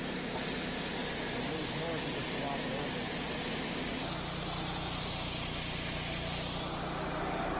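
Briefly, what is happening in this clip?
Wood-Mizer LT35 portable band sawmill running steadily, its engine under load as the band blade saws through a black walnut log.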